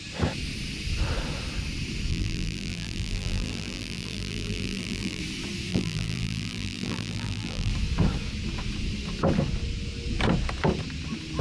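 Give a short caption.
Wind rumbling on the microphone.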